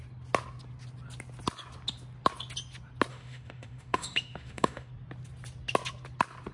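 Pickleball rally: a string of sharp, hollow pocks as paddles strike the plastic ball and it bounces on the court, about ten hits coming at uneven spacing of roughly half a second to a second.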